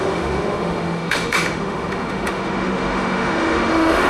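Two sharp clicks of laptop keyboard keys being pressed a quarter second apart, then a fainter third click, as the freshly refitted keys are tested. A steady low hum runs underneath.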